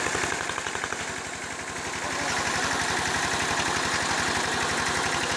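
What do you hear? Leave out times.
A small tractor's engine runs steadily, driving a PTO centrifugal water pump, with water gushing in a strong jet from the pump's outlet pipe.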